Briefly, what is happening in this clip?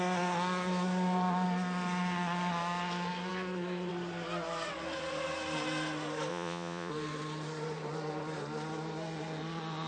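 Twin electric motors of an RC racing boat running at speed on a 6S battery, a steady whine with several harmonics. The pitch drops briefly and comes back up a few times as the throttle eases and opens again.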